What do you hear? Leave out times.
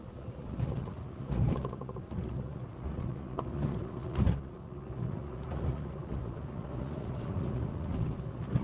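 Car driving over a rough concrete-slab road, heard from inside the cabin: a steady low rumble of tyres and engine with frequent knocks and jolts from the uneven surface.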